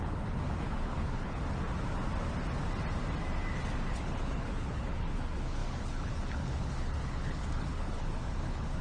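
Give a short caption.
Steady city road traffic: cars and buses running past along a busy embankment road, a continuous low noise of engines and tyres with no breaks.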